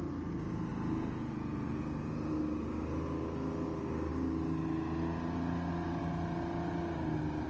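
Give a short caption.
Single-drum road roller's engine running steadily as the machine drives over bare soil to compact it, its pitch wavering a little as it moves and turns.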